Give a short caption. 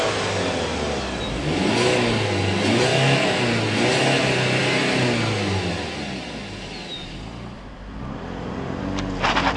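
2013 Hyundai Santa Fe Sport's four-cylinder engine and exhaust, revved up and down several times, the pitch rising and falling with each rev.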